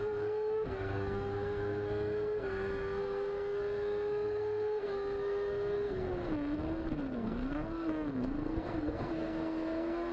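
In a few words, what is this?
race car engine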